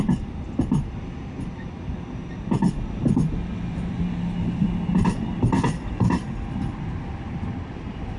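Articulated tram running over a track crossing: its wheels strike the crossing gaps in a series of sharp clacks, several in close pairs as each bogie passes, with a faint steady hum between them.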